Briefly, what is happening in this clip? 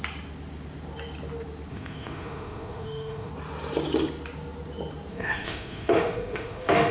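A continuous high-pitched cricket trill runs under quiet eating: soft chewing of instant noodles and bok choy, with a few sharp clicks of plastic chopsticks against the plastic bowl.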